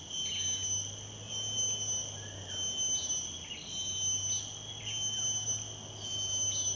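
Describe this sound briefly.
A steady, high-pitched insect whine that pulses slightly.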